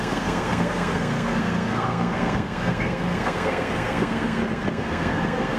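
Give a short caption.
A train running with a steady low hum and the general rumble of rail noise.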